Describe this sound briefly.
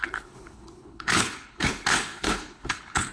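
Polymer rifle-magazine speed loader being pushed down to strip .223 cartridges into an AR-style magazine.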